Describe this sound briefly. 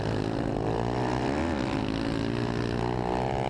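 Pit bike engine heard close up from the bike carrying the camera, revving hard with its pitch rising and falling over and over as the throttle opens and closes.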